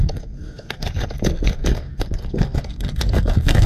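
Rapid, irregular clicking and tapping as a small black drum flaps on the line and against the angler's hand, starting about a second in.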